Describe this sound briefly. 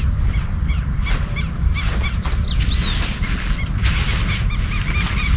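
Birds calling: many short chirps repeating throughout, over a steady low rumble.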